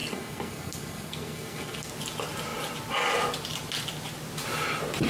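Fingers breaking apart a fortune cookie: faint scattered crackles and clicks, with one loud breath about two and a half seconds in.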